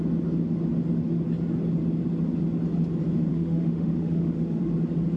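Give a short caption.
Cabin noise of a Boeing 737-700 taxiing, its CFM56-7B turbofans running at low taxi power under a steady rush of air and rumble.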